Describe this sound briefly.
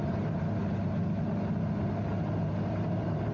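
Kawasaki GTR 1400's inline-four engine running at a steady cruise under wind rush, its note changing pitch a few times.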